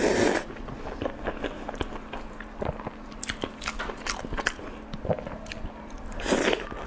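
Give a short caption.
Close-miked biting and chewing of sauce-glazed chicken thighs: wet, sticky mouth sounds with many small clicks and several louder bites spread through.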